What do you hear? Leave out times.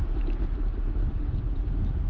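Steady rumble of wind buffeting the microphone and bicycle tyres rolling on asphalt while riding, heaviest in the deep lows. Scattered small ticks run through it.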